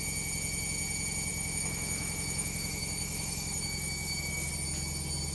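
LOGIK front-loading washing machine on its spin cycle: the drum spins with a steady low hum and a steady high motor whine.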